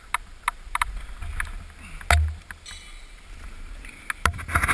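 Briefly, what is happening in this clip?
Climbing noises on a gym wall: hands and shoes knocking and scraping against the textured wall and holds.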